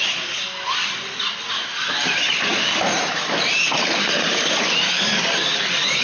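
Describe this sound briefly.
Radio-controlled monster trucks racing on a smooth concrete floor: electric motors whining up and down in pitch as they speed up and slow, tyres squealing, and sharp knocks from bumps and ramp landings.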